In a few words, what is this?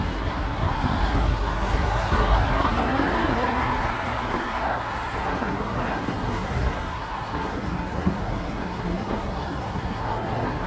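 traffic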